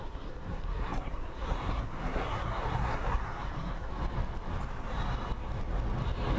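Car driving at speed, heard from inside the cabin: a steady, heavy low rumble of engine and tyres on a broken-up road surface.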